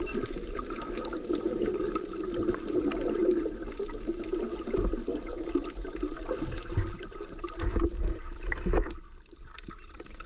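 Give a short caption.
Muffled underwater sound from a submerged camera: water rushing and bubbling, with a steady low hum through most of it and a few dull thumps.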